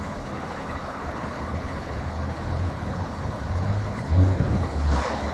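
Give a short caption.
Class 45 'Peak' diesel-electric locomotive running on its own, its Sulzer twelve-cylinder engine growing steadily louder as it approaches.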